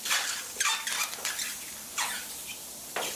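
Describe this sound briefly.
Wooden spatula scraping and pushing button mushrooms across a hot griddle plate in repeated strokes, over the sizzle of the frying mushrooms, with a few faint high squeaks from the mushrooms.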